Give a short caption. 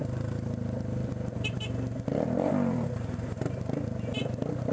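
Motorcycle engine running at low speed in traffic.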